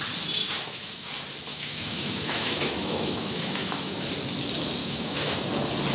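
Water jetting from a garden hose and splashing onto a wet marble floor, a steady spray.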